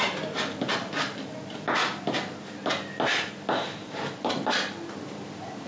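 Palette knife scraping and tapping on a stretched canvas in a run of about a dozen quick, short strokes, the loudest about one and a half and three seconds in, stopping about four and a half seconds in.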